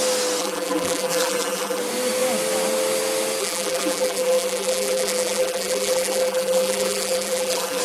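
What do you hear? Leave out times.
Vacuum cleaner running steadily, its hose nozzle being drawn over a cat's fur.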